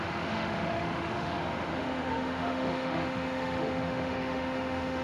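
Heavy construction machinery running steadily, the engines of the crane and excavator lifting the footbridge span, with a faint steady whine joining in about one and a half seconds in.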